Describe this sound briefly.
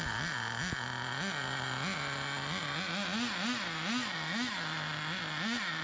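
Small two-stroke nitro RC car engine fitted with a miniature turbo, running on the bench and revved in repeated short throttle blips, each rising and falling, with a steady idle in between.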